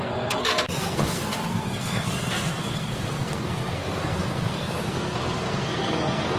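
Steady roar of road traffic, with a few sharp clinks about half a second in.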